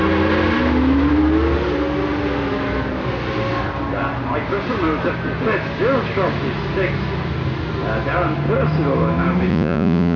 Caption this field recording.
Barry Sheene Classic Races 2009 ... one point stereo mic to minidisk ... 600 bikes ... in line fours and twins ...